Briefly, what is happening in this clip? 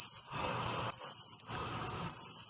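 Male blue-crowned hanging parrot calling.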